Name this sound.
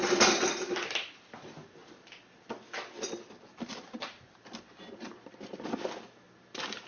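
plastic bag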